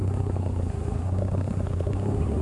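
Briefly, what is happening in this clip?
Vehicle engine running steadily under load.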